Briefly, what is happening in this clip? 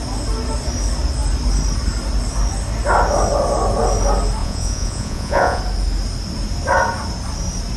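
Insects chirping steadily in a high, pulsing trill.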